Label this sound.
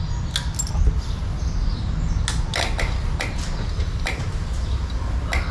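fuel pump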